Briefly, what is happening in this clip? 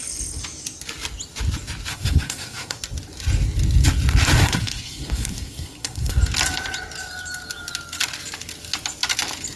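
Coarse rock salt sprinkled by hand over a raw beef rib, the grains pattering onto the meat, with low handling bumps and scattered clicks.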